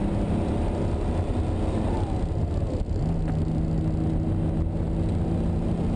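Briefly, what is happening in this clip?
Inside the cabin of a 1988 RUF CTR 'Yellow Bird', its twin-turbo flat-six is pulling hard on track over a constant low rumble.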